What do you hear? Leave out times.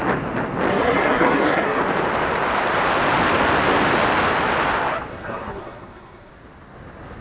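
Airflow buffeting an action camera's microphone in paraglider flight.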